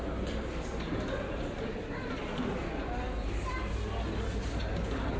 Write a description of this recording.
Walk on the Market next to Grande Notre Dame, first outdoor, than indoor, binaural recording.